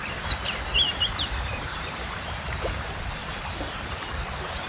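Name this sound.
bird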